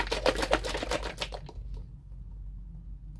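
A quick run of small hard clicks and clatters, about ten a second, that stops a little over a second in.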